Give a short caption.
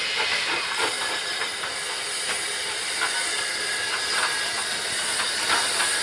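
Steam tank locomotive drawing near and passing with a train of coaches.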